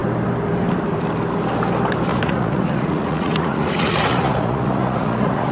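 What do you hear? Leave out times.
Low steady hum of ship engines carried over the harbour water from a harbour tug and tanker under way, under a hiss of wind and water noise.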